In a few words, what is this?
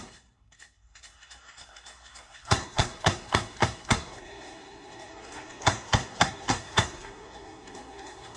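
power hammer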